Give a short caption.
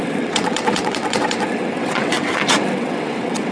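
Smith Corona Skyriter portable manual typewriter being typed on.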